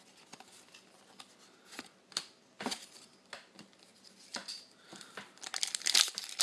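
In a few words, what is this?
booster pack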